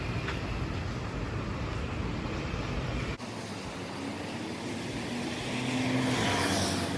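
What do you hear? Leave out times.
Double-decker bus driving past on the road.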